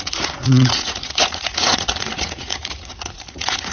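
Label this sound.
card pack wrapper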